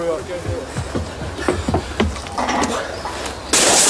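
Men shouting faintly outdoors, with scattered knocks and a low rumble. Near the end a loud, even hiss comes in suddenly.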